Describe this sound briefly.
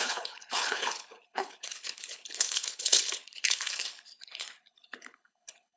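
Plastic packaging being torn open and crinkled.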